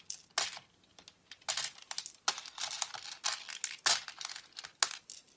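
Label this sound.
plastic beads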